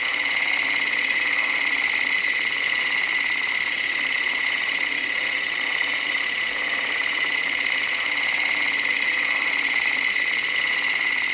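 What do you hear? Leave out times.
Film projector running with a steady mechanical whir and a constant high whine.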